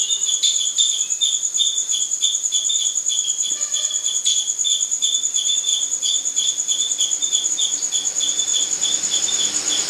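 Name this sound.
cricket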